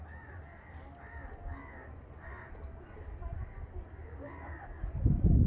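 Crows cawing over and over, about two calls a second. Near the end comes a burst of loud low thuds.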